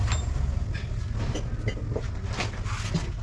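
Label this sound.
auto-rickshaw engine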